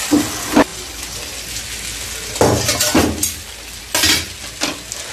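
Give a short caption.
Fish steaks shallow-frying in oil in a black pan: a steady sizzle.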